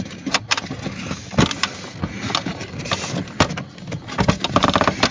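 Scraping, rustling and several sharp plastic knocks as a new pleated cabin air filter is pushed up into its housing under the dashboard.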